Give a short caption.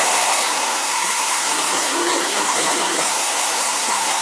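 Handheld hair dryer blowing steadily throughout, its motor hum wavering in pitch now and then.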